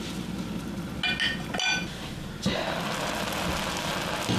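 A glass saucepan lid clinking against the pan's rim a few times, with a brief ring, about a second in. Then a steady hiss of black beans simmering in soy sauce and sugar as the liquid reduces, with a soft knock near the end.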